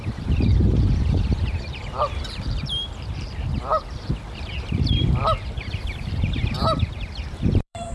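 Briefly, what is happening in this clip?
Canada geese honking now and then.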